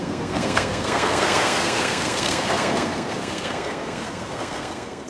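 Sea water surging and sloshing in a sea cave, the wash swelling from about half a second in and slowly easing off.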